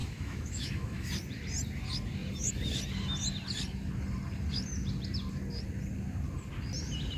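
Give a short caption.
Nestling birds cheeping in the nest, a run of many short, high chirps repeated throughout as they beg for food. Under them is a steady low background noise.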